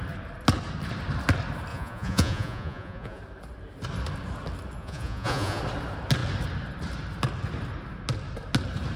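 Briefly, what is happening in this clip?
Basketball bouncing on a hardwood gym floor, dribbled in short irregular series of single sharp bounces, over a steady low hum.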